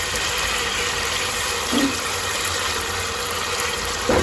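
Prawns cooking in oil and their own liquid in a nonstick pot, giving a steady sizzling hiss. A short knock sounds near the end.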